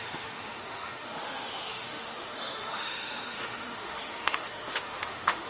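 Outdoor background of indistinct voices, with a few sharp clicks about four and a half seconds in.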